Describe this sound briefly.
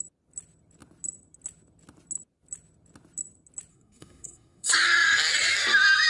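A loud laughing cry in short pulses.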